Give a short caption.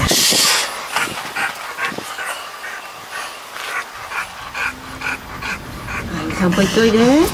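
A dog panting in short, even breaths.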